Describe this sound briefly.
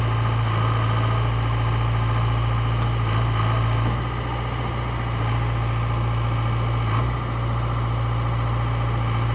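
Heavy diesel engines of a backhoe loader and tractor running steadily at one speed.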